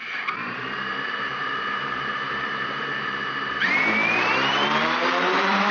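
A short beep, then the DJI F550 hexacopter's six electric motors and propellers start and spin at idle with a steady whine. About three and a half seconds in they speed up to lift-off power, the whine rising in pitch and getting louder.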